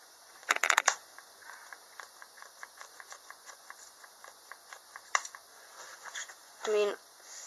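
A small pump spray bottle squirted in a quick cluster of sharp bursts about half a second in, followed by faint, evenly spaced light ticks of handling. A short vocal sound from a woman near the end.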